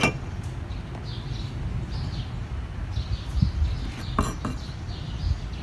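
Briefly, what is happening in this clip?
A cleaver chopping on a round wooden chopping board.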